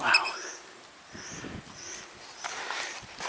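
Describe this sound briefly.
Footsteps crunching on a pebble and shingle shore, uneven, with a few louder knocks.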